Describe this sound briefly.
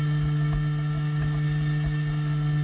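Radio-controlled Swamp Dawg model airboat's motor and air propeller running at a steady speed, a constant hum heard close up from on board.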